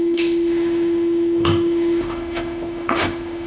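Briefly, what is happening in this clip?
Kitchen knife slicing shallots on a wooden cutting board.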